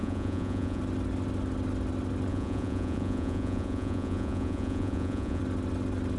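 Enstrom helicopter in flight: a steady engine and rotor drone with a strong constant hum and its overtones.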